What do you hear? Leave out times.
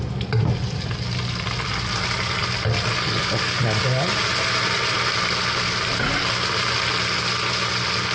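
Green beans and other vegetables sizzling in a hot pot over onion, garlic and chicharron, a steady frying hiss, with a few sharp knocks from stirring and adding vegetables.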